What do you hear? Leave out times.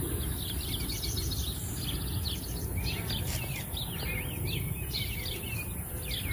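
Outdoor pasture ambience: many small wild birds chirping and twittering in quick repeated notes, over a steady low rumble.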